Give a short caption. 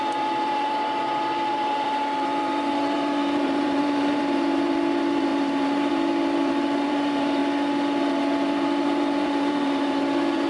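KOFAMA Koronowo DSPA-32 three-sided planer-thicknesser switched on.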